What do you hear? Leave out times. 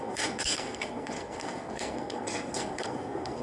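Small scooter clutch parts and their plastic packaging being handled on a workbench: scattered sharp clicks and crinkles.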